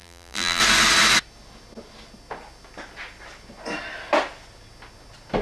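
A power drill runs in one short burst of just under a second, about half a second in. Several light knocks and clunks follow as a large TV is handled and hung on a swing-arm wall mount.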